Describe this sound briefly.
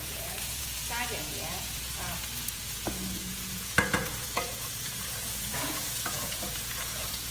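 Stir-fry of onion, peppers, wood ear, broad beans and tofu slices sizzling steadily in an electric skillet as it is stirred with a wooden spatula. Occasional knocks cut through the sizzle.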